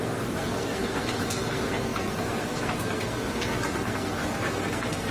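Drinking from a plastic water bottle: faint scattered clicks of swallowing and bottle crackle over a steady hum and hiss.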